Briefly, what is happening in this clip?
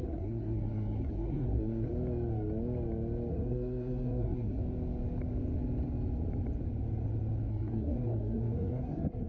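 ATV engine running under changing throttle, its pitch wavering up and down over a heavy low rumble.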